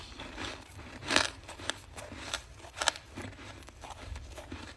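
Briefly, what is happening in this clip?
Freezer frost being bitten and chewed.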